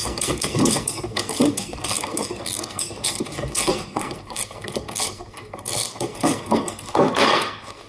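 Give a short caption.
Metal hand tools and suspension parts clinking and clattering in quick, irregular taps while the front suspension of a large-scale RC car is worked on by hand.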